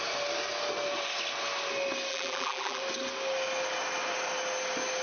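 TEXUM TVC 30 1800-watt wet and dry vacuum cleaner running with its hose in a bucket sucking up detergent water, its motor giving a steady whine over a rush of air. The sound stops suddenly near the end.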